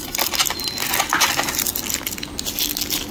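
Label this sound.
wrapping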